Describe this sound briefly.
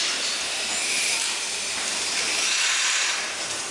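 Large 600 hp Snow gas engine starting up and running.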